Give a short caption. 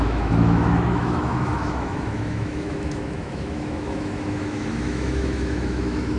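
Road traffic: a steady low car engine hum.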